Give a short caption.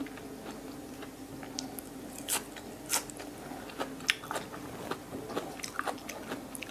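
Close-up chewing and biting of raw beef liver eaten with crunchy fresh herb sprigs, with many short wet mouth clicks and crunches.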